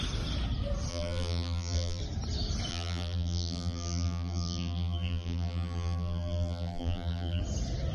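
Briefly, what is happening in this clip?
Birds chirping in short calls over a steady low rumble of outdoor background noise.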